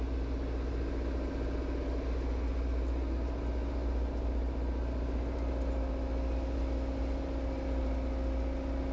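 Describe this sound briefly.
JCB Hydradig 110W wheeled excavator's diesel engine running steadily, heard from inside the cab.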